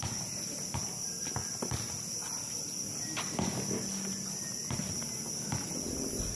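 A basketball bouncing and players' footsteps on an outdoor hard court: about seven sharp, irregularly spaced thuds, over a steady high insect trill.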